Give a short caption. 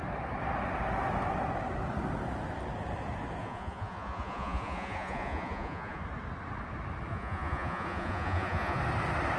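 Road traffic.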